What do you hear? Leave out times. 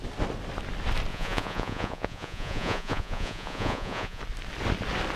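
Fingers rubbing and scratching at the ears of a binaural ASMR microphone in an ear-cleaning routine: an irregular run of soft rustling strokes with a few small clicks.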